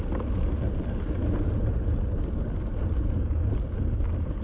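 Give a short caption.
Steady rumble of wind buffeting the microphone of a camera mounted on a mountain bike riding on beach sand.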